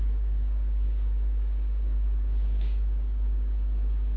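Steady low electrical hum with a faint hiss in the recording, with no speech. A faint short click comes about three seconds in.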